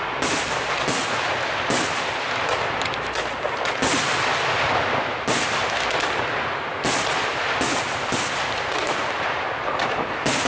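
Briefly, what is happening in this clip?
Fireworks display.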